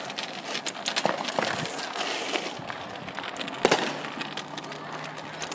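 Fireworks and firecrackers going off: a scatter of sharp pops and crackles, with the loudest bang about four seconds in.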